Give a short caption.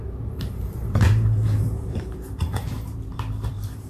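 Hands working a soapy rubber inner tube into a lawn mower tire on its rim: scattered small clicks, knocks and rubbing of wet rubber against the tire and rim, over a low steady hum.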